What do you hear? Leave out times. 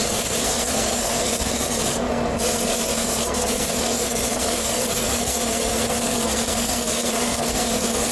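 Compressed-air spray gun hissing steadily as it sprays a finish onto wood, over a steady hum. The hiss cuts off briefly a few times.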